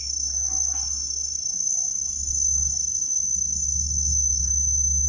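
Steady high-pitched chorus of insects trilling without a break. Under it runs a low rumble that swells in the second half.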